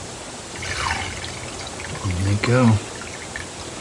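Lemon-sugar syrup trickling and dripping from a strainer of lemon peels into the bowl below, faint. A brief low mumble from a man, with no clear words, about two seconds in, is the loudest sound.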